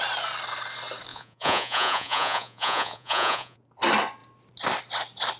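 Cordless power tool spinning out bolts on the engine's high-pressure fuel pump: one steady run of about a second and a half with a high whine, then a string of short bursts.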